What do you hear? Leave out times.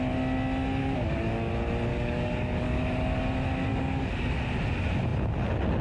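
BMW R 1250 GS Adventure's boxer-twin engine under way.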